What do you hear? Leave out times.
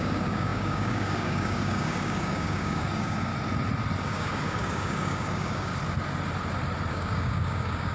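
Hino FG 235 Ti crane truck's diesel engine running steadily, its note shifting slightly a few times, with a steady high whine over it.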